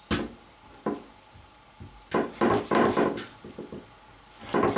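Kitchen knife cutting through rabbit hind legs at the joint, the blade knocking on a wooden cutting board. There are single knocks about a second apart, a quick run of knocks in the middle, and one more near the end.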